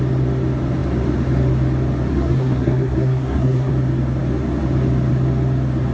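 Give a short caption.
Twin Pratt & Whitney PT6A turboprop engines and propellers of a Beechcraft King Air 200, heard from inside the cockpit on final approach.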